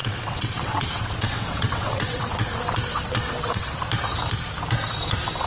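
Metal ladle tapping in a steady rhythm, about two and a half sharp taps a second, as it knocks gram-flour batter through a perforated boondi ladle. Under the taps runs the steady sizzle of batter drops frying in a kadai of hot oil.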